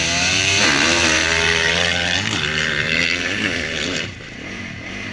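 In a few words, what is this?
dirt bike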